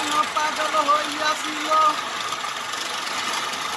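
Wood lathe running steadily while a hand chisel cuts grooves into a spinning wooden spindle. A voice is heard over it in the first two seconds.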